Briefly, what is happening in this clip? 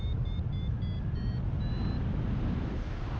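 Wind rushing over the microphone in flight, with a paragliding variometer sounding its climb tone.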